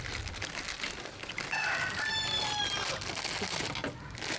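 A rooster crows once, a long call starting nearly two seconds in, over light wet handling noise and crinkling as raw octopus is rubbed clean by hand in a bowl of water.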